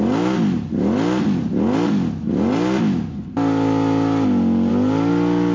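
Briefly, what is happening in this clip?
Can-Am ATV engine revving hard while churning through deep mud.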